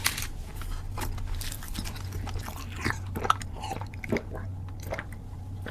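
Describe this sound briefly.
Close-miked moist chewing of a chocolate muffin, crackly and continuous.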